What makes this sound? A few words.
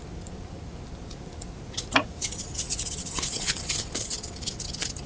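paper towel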